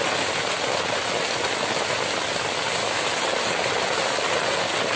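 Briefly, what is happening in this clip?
Heavy rain falling steadily on the leaf-and-grass shelter and the surrounding foliage, an even hiss of drops with no change in strength.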